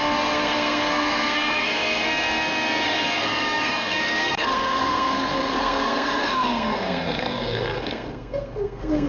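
Electric mixer grinder running, grinding chammanthi paste in its steel jar: a steady motor whine that starts suddenly and shifts pitch about halfway through. It is switched off about six and a half seconds in and winds down with a falling pitch.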